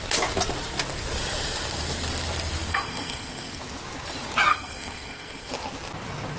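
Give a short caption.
Squid grilling over charcoal on a wire grate, with a steady sizzle and metal tongs clicking against the grate.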